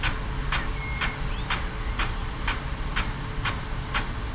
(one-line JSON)
{"title": "Green Ln, Malton, UK - field irrigation system ...", "date": "2020-05-24 06:22:00", "description": "field irrigation system ... xlr SASS to Zoom H6 ... SASS on back of tractor at the furthest arc of the spray unit before it kicks back and tracks back ...", "latitude": "54.12", "longitude": "-0.56", "altitude": "95", "timezone": "Europe/London"}